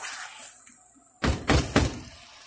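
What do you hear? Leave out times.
Spiced masala with green peas sizzling as it fries in a kadai, stirred with a spatula; the sizzle surges and fades unevenly.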